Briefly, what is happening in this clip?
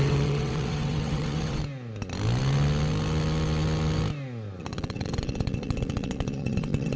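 Robin NB212 two-stroke brush-cutter engine running, just started: it idles steadily.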